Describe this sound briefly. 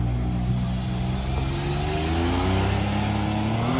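Can-Am Maverick X3 Turbo RR side-by-side's turbocharged three-cylinder engine running and revving, its pitch rising and falling.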